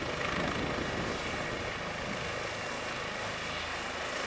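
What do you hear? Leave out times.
Eurocopter EC135 police helicopter running on the ground with its main rotor turning: a steady rotor beat and twin-turbine whine.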